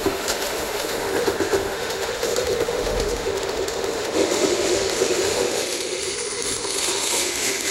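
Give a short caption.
Model railway locomotives running on the track: the whir of a small electric motor and gears, with fast clicking and rattling of the wheels over the rails.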